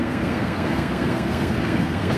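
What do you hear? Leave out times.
Class 37 diesel locomotives' English Electric V12 engines running as a loco-hauled train passes, with the wheels clicking over the rail joints.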